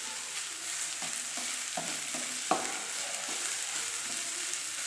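Chopped vegetables sautéing and sizzling in a non-stick frying pan as a silicone spatula stirs and scrapes them, with a few sharper knocks of the spatula against the pan, the loudest about two and a half seconds in.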